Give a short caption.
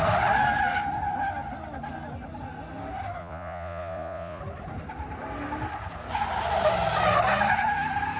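Pickup trucks doing donuts.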